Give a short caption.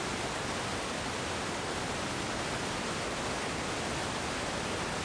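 Loud, steady static hiss: an even noise with nothing else in it. It is a fault on the recording's sound track rather than a sound in the room.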